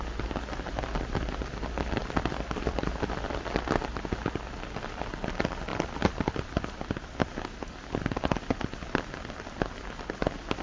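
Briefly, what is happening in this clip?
Heavy rain falling in a forest.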